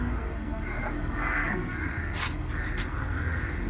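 Crows cawing repeatedly. Two sharp clicks come about two and a half seconds in and again near three seconds.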